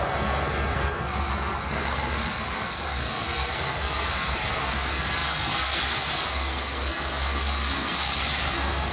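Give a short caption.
Airliner engines running on the runway: a steady rumble of jet engines.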